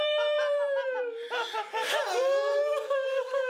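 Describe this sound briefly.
Men wailing in loud, drawn-out cries, one long held howl after another.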